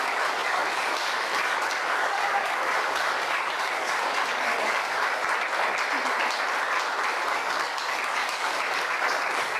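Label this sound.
applause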